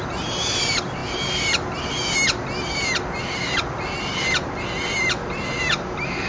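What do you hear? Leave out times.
Peregrine falcon calling at the nest.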